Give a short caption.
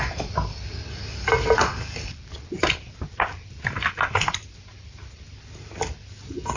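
Egg-coated raw potato sticks handled with gloved hands and laid onto a ceramic plate.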